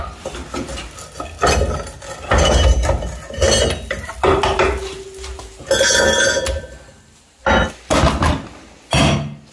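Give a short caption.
Metal parts clanking, clinking and knocking as an aluminium scooter crankcase half and its crankshaft are handled on a hydraulic press, with a few sharp knocks and a brief metallic ring.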